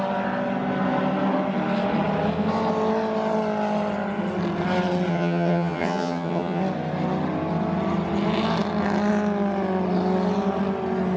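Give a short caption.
A field of dirt-track stock cars racing together around a dirt oval, several engines running hard at once. Their pitch rises and falls as the cars lift and get back on the throttle through the turns.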